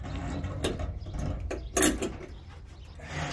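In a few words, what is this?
electric hoist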